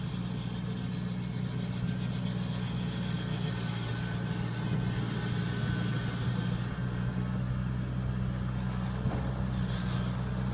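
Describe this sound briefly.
Kubota combine harvester's diesel engine running steadily with a low, even hum, growing gradually louder as the machine comes closer.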